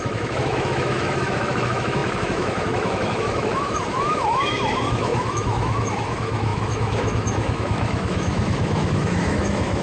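Motorcycle engine running while the bike is ridden, with an even low pulsing beat. From about three and a half seconds in, a warbling siren-like tone sweeps up and down about six times in quick succession over some two and a half seconds.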